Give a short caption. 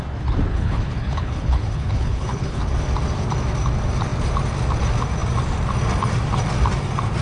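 A horse pulling a wooden-wheeled wagon, its hooves clip-clopping in a steady rhythm on the asphalt street, over a low wind rumble on the microphone.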